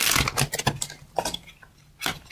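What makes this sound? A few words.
card pack wrapper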